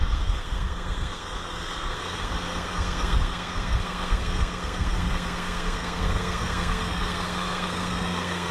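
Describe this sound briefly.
Kubota M6040SU tractor's diesel engine running steadily under load as the tractor pulls a loaded rice trailer through deep mud, a continuous low drone that swells and dips in loudness.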